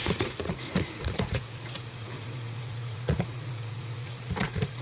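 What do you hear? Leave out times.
Computer keyboard typing.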